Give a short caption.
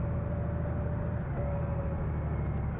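Honda Gold Wing's flat-six engine running while riding in traffic.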